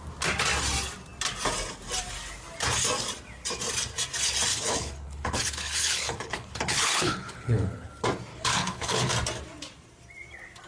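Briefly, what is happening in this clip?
Metal clattering and scraping as the wood-fired pizza oven's metal door is handled and fitted at the oven mouth.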